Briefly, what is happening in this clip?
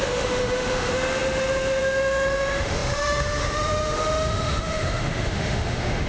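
Electric indoor go-kart's motor whining at speed on a lap, its pitch climbing slowly along the straights and dropping back when the throttle comes off for the corners.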